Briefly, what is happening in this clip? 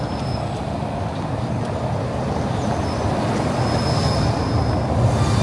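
City street traffic.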